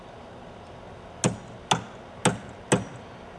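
Hammer striking a chisel four times, about half a second apart, beginning about a second in, chipping a small piece of wood off a 2x4.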